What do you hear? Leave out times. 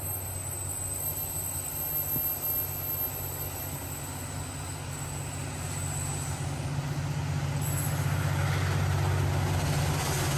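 KiwiRail diesel freight locomotive approaching with a log train.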